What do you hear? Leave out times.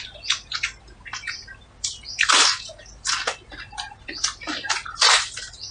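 Wet eating sounds: chewing and lip smacking, and fingers squishing rice mixed with kadhi, heard as a steady scatter of short wet clicks.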